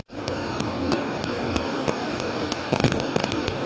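Steady hiss with faint regular ticks about three a second, and about three seconds in a quick run of crackles as a crisp fried semolina pakoda is broken open by hand.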